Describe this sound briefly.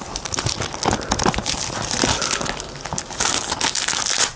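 Plastic shrink wrap being torn and peeled off a disc case.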